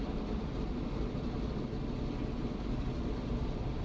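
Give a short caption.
A turbocharged LM7 5.3 L V8 in a Chevy S-10 pickup, heard from inside the cab while driving, running with a steady drone.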